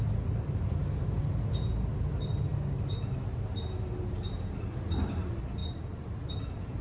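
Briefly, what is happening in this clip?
Volvo B9TL double-decker bus's diesel engine and drivetrain running as the bus drives, heard from inside the lower deck.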